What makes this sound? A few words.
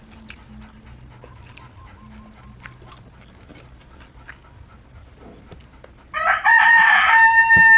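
rooster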